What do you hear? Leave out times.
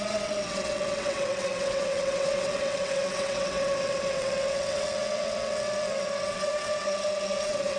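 FPV drone's Sunnysky 2300kv brushless motors on 3S spinning 5x3x3 three-blade propellers, heard from the onboard camera: a loud, steady whine that wavers up and down in pitch with the throttle.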